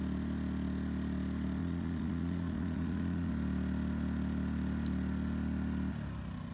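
Champion 2000-watt inverter generator's small four-stroke engine running steadily, then dropping to a lower speed about five and a half seconds in. It runs smoothly on a newly replaced spark control module, which cured the rough running it had when warm.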